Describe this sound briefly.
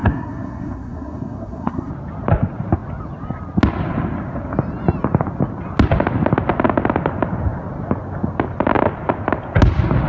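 Aerial fireworks shells bursting.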